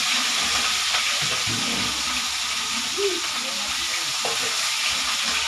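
Fish frying in hot oil in a steel wok: a steady sizzle, with a few light knocks.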